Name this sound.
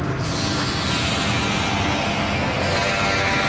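road traffic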